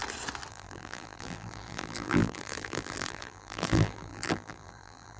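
A few scattered knocks and clunks, with one louder thump about three and a half seconds in.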